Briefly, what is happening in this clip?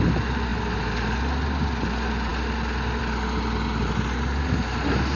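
Diesel engines of a Massey Ferguson tractor and a wheeled excavator running with a steady low hum, with scattered knocks and clatter as the excavator loads soil into the tractor's trolley.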